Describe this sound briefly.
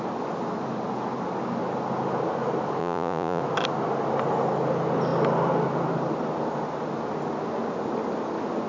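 Steady low drone of a distant engine, swelling and fading, under outdoor ambience.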